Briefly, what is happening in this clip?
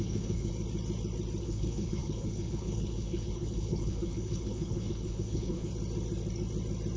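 Ford 6.7 L Power Stroke turbo-diesel V8 idling steadily, heard from behind the truck at the exhaust.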